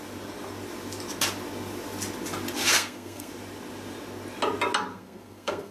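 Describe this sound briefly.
Metal workshop parts being handled on a bench: a few clinks and knocks and a short scrape, over a steady low hum.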